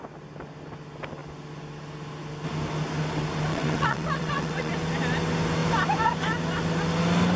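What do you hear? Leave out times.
Motorboat engine running at speed while towing, with wind buffeting the microphone and wake water rushing.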